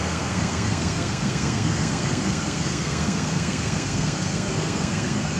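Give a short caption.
Steady rushing background noise with a low rumble underneath, unchanging and without any distinct calls or knocks.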